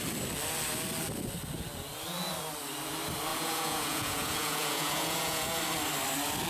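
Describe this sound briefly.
Walkera Voyager 3 quadcopter's four motors and propellers buzzing in flight, the pitch wavering up and down as it hovers and descends to land.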